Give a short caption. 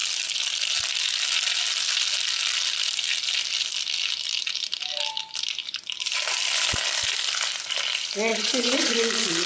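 Mustard seeds, dals and dried red chillies sizzling and spluttering in hot oil in a stainless steel kadai as a tempering is fried and stirred with a silicone spatula.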